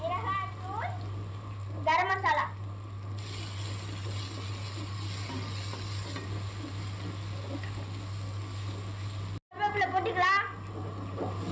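Onion-tomato masala frying in a nonstick pan and being stirred with a wooden spatula. A faint high sizzling hiss is clearest for a few seconds near the middle.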